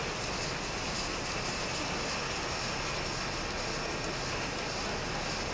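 Steady, loud din of running factory machinery on a production floor, with no distinct strikes or rhythm.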